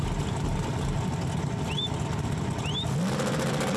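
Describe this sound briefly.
Modified drag-race car engines idling with a pulsing low beat.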